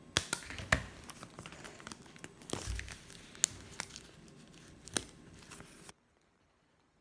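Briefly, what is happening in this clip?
Paper being handled and folded, crinkling, with several sharp crackles and clicks.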